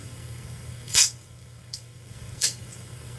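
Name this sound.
folding knife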